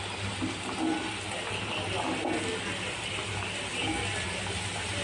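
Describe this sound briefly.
Chopped pumpkin cubes sliding off a steel plate into a hot kadhai of oil and spices, sizzling steadily, with a few light knocks as pieces land in the pan.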